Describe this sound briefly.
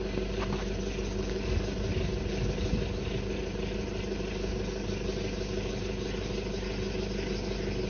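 Safari jeep's engine idling: a steady, even hum.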